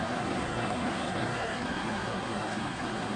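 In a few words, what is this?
farm machinery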